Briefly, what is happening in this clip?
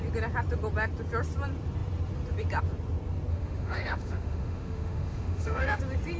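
Steady low engine and road drone inside a moving box truck's cab at highway speed, with a person's voice talking on and off over it.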